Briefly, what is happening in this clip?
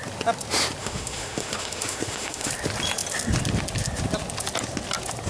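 A horse cantering on arena sand, its hoofbeats thudding stride after stride, with a short high squeak repeating at a steady rhythm.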